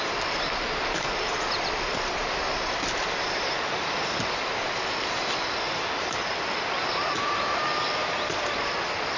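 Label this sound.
hoe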